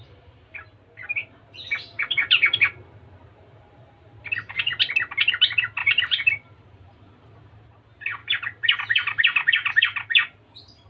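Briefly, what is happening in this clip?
Yellow-vented bulbul (trucukan) singing in phrases of rapid chattering notes.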